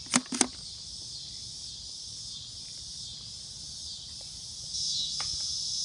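A steady, high-pitched chorus of insects that grows louder about five seconds in. Two sharp clicks sound close together near the start.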